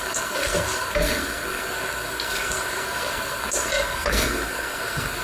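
Dough being kneaded by hand in a stainless steel bowl: soft handling sounds with two sharp knocks of the metal bowl, one about a second in and a louder one about four seconds in, and a few small clicks just before it, over a faint steady hum.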